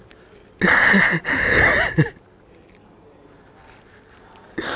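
A man crying into a tissue: two loud sobbing breaths about a second in, and a shorter one near the end.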